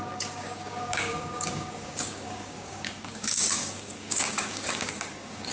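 Thin fried potato chips (Bingo) crunched between the teeth while being eaten: irregular crisp crunches and crackles, the loudest burst about three seconds in and another run of sharp crackles around five seconds.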